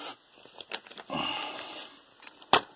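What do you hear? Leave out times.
Handling noise from a Dell Latitude D630 laptop being closed and turned over by hand: plastic scrapes and rustles.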